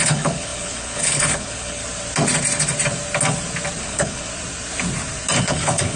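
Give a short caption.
Scattered metal clicks and knocks as a tubular cam lock's retaining nut and cam arm are handled and tightened with a tool under a steel tool cabinet.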